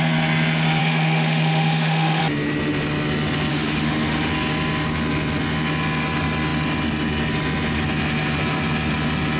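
Veterok 8 two-stroke outboard motor running at speed, driving a small boat across the water. About two and a half seconds in, the sound cuts abruptly to a closer recording of the same engine from aboard the boat, still running steadily.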